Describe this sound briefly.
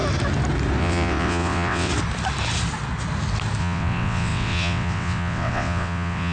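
Hens clucking as they forage in freshly dug soil.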